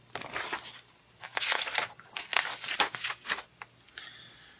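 Paper rustling and crinkling in quick irregular crackles as the pages of a paper booklet are handled and turned.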